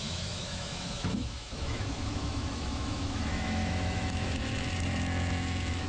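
Swiss-type CNC lathe running, its live-tooled end mill milling the pyramid point of a brass arrowhead blank, over a steady low machine hum. A short rising whir comes about a second in, and a steady whining cutting tone joins from about three and a half to six seconds in.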